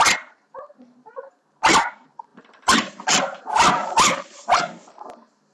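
Small dog barking at a spring doorstop: about seven short, sharp barks, one near the start and a quick run of them in the middle.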